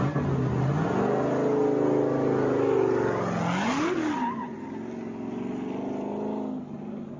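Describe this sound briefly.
Supercharged VW Baja Bug engine revving and pulling away.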